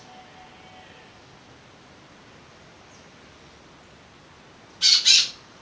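Two short, harsh squawks in quick succession about five seconds in, typical of a bird, over a faint steady background hiss.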